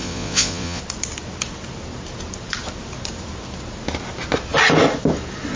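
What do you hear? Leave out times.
Scattered small clicks and ticks of fingers handling thin adhesive tape strips against a phone's edge.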